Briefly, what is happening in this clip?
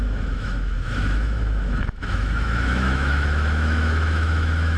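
Light bush plane's engine and propeller droning steadily, heard inside the cockpit.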